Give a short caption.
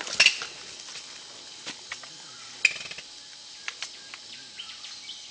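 Footsteps through dry forest litter.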